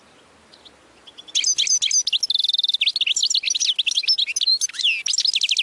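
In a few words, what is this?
goldfinch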